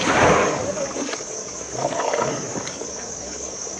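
Asian elephant feeding, its trunk rustling and crunching through a pile of stalks and leaves in two noisy spells, one at the start and another about two seconds in, over a steady high-pitched drone.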